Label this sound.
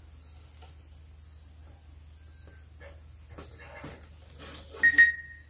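insect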